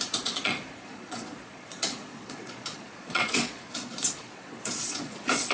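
Small 8 mm wrench clicking and clinking on a grease fitting as it is worked loose from the support rod: a string of sharp metal ticks and clinks, thickest around the middle and near the end.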